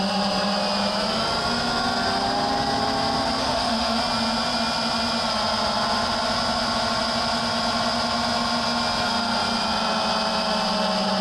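FPV quadcopter's electric motors and propellers whining steadily, heard from the drone's onboard camera: several tones at once, their pitch bending up and down slightly as the throttle changes, about two and ten seconds in.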